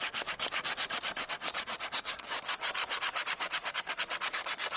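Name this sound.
rubbing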